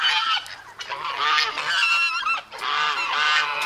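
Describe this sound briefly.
Domestic geese honking, many short calls overlapping one another almost without a break.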